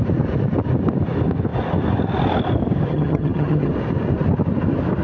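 Wind rushing over the microphone on a moving motorcycle, with the motorcycle's engine and road noise running steadily underneath.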